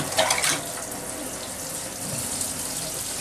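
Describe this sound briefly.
Water splashing and trickling as hands scoop a rosemary herbal rinse over a wet dog's face, over a steady running-water hiss.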